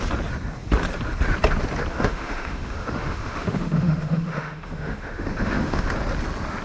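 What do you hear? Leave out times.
Santa Cruz Bullit electric mountain bike ridden down a slick dirt trail: steady tyre rumble with the chain and frame rattling and frequent knocks over bumps, and wind buffeting the GoPro's microphone.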